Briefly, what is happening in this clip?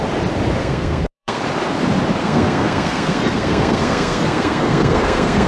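Water rushing and breaking along the hull of a small racing sailboat under sail, with wind buffeting the microphone.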